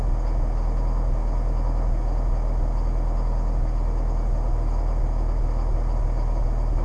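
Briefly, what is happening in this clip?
Engine of a small work vehicle running.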